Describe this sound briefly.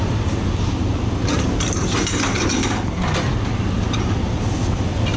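Semi-truck diesel engine idling steadily.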